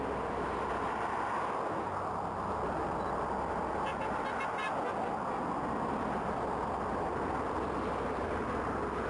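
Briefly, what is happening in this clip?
Diesel locomotive engine working hard as it hauls a passenger train close past, loud and steady.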